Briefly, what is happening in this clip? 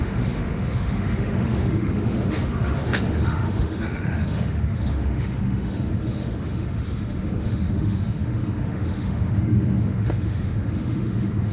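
Outdoor ambience: a steady low rumble of distant traffic.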